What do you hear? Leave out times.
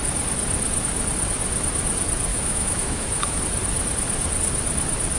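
Crickets trilling in a continuous high-pitched chorus, swelling slightly now and then.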